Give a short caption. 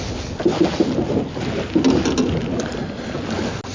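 Irregular knocks, bumps and clicks of handling on a small boat while an angler hauls a fish in by hand, over wind noise.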